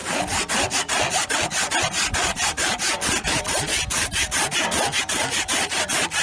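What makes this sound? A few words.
hand saw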